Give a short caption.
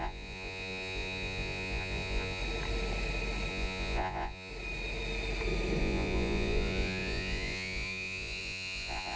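F-35B Lightning II jet running on deck in STOVL configuration with its lift fan open: a loud roar under a steady high whine.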